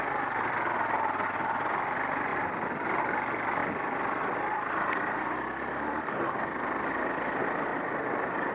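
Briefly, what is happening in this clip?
Off-road motorcycle engine running under way on a dirt trail, its note rising and falling with the throttle.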